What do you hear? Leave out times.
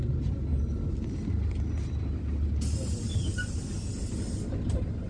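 A PAZ 320414 bus's engine running steadily, heard from inside the passenger cabin.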